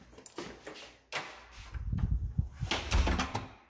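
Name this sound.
door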